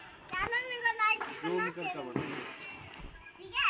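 High-pitched children's voices calling out excitedly, in several short, rising-and-falling cries.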